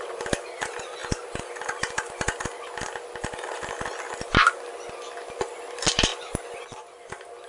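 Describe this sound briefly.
Small Phillips screwdriver working a screw out of a plastic webcam case, heard as scattered faint clicks and ticks.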